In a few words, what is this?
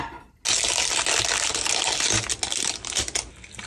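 water pouring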